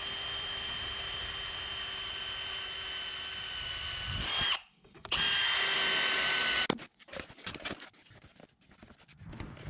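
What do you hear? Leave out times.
Cordless drill running steadily under load, its bit working a bolt hole in a metal dozer cover plate held in a vise.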